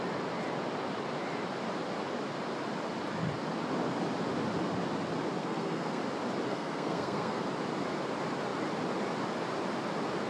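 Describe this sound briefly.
Ocean surf washing onto a sandy beach: a steady rushing noise that swells a little now and then.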